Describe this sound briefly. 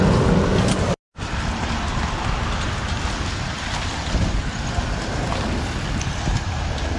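Wind rushing over the microphone during a bicycle ride along a city street.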